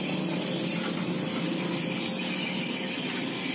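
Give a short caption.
Stick arc welding on a motorcycle frame.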